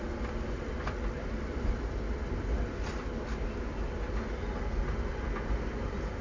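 Passenger train running, heard from inside the carriage: a steady low rumble with a few faint clicks.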